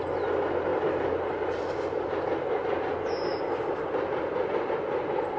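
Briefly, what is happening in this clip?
Diesel-hauled commuter train crossing a high steel trestle viaduct.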